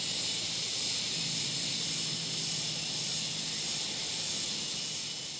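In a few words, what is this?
hiss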